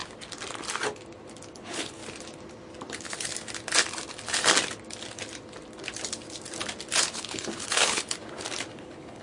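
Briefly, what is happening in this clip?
Plastic wrapping on boxes of trading cards being crinkled and torn open by hand: irregular crackling and ripping in clusters.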